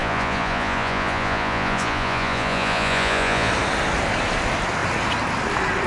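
Steady outdoor background noise: an even, continuous rush with a few faint clicks, and a faint steady hum that comes in near the end.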